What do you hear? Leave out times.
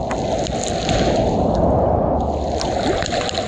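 Heavy rain falling on the sea surface: a steady hiss of drops with scattered sharp ticks, and a higher hiss that swells and fades several times, over water sloshing close by.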